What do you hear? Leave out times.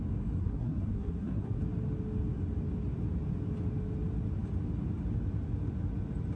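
Cabin noise in a Boeing 737-800 on the descent.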